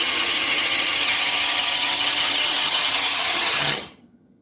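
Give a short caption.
A 24-volt cordless impact driver hammering in a screw, a steady rapid impacting rattle.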